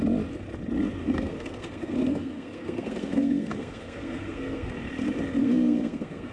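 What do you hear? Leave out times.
Two-stroke dirt bike engine being ridden, revving up and down over and over.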